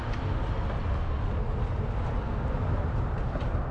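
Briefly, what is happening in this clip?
Wind rumbling on the microphone, mixed with tyre noise, while riding a fat-tyre e-bike along a trail.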